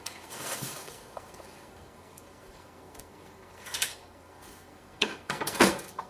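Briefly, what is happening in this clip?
Kitchen prep handling sounds: scattered knocks and clatters of a kitchen knife and utensils set down on a steel counter and wooden cutting board, with a few longer, softer noises in between.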